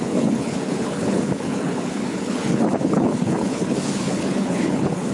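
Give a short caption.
Steady, loud drone of fishing-trawler machinery mixed with the rush of the sea and wind buffeting the microphone.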